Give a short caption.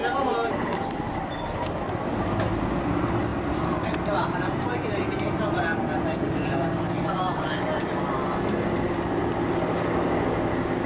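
Inside a diesel train's passenger car: a steady running rumble, with passengers talking throughout.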